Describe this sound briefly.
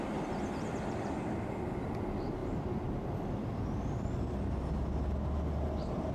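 San Diego Trolley light-rail train (Siemens SD-100 cars) pulling out and accelerating.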